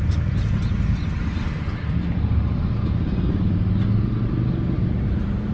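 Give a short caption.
Harley-Davidson Road King's V-twin engine idling steadily while the motorcycle stands still.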